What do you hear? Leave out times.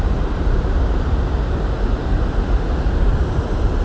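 Wind buffeting the camera's microphone as a steady, fluttering rumble, over the even rush of water spilling across a low river weir.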